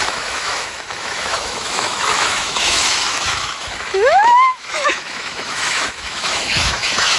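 Wind rushing over the microphone on an open ski slope, with a short cry rising in pitch about three and a half seconds in.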